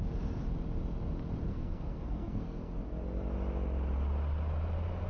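KTM 125 Duke's single-cylinder four-stroke engine running, with tyre and road noise on a wet road. About three seconds in, the engine pitch rises and falls, and a deep engine drone from a lorry close alongside builds.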